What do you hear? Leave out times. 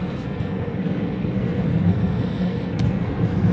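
A car's engine and tyre road noise while driving at steady speed, heard from inside the cabin as an even rumble with a low hum.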